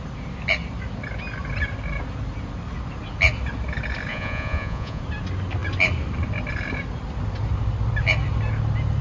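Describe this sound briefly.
Wading birds calling: scattered short calls, some in quick runs of several notes, over a low steady rumble.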